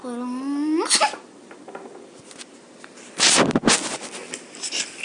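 A girl's wordless voice rising in pitch for about a second. Then, about three seconds in, a cluster of loud breathy, rustling bursts right at the microphone.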